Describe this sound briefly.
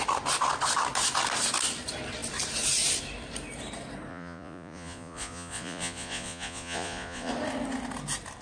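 Scissors snipping and sliding through folded sheets of orange craft paper.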